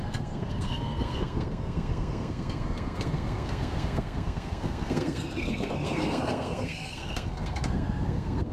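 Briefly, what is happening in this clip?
Onboard sound of a go-kart driven at speed on a sealed concrete track: a steady heavy rumble and rattle of the kart's chassis. A faint whine rises and falls with speed, and higher squeals come through some corners.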